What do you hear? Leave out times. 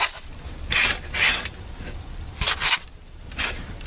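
Van window curtain being drawn closed: cloth rustling and its grommets scraping along the curtain rod in several short swishes.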